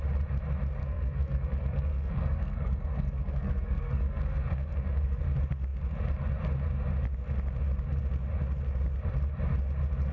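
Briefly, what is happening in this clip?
Steady rush of wind on the microphone of a bike-mounted camera, with tyre noise on asphalt, as a road bike rides at about 42–48 km/h. The sound is a loud, deep, unbroken roar.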